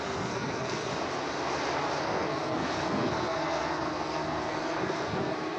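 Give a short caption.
Several Union Pacific diesel-electric locomotives passing close by, their engines running in a loud, steady drone with several held tones over it.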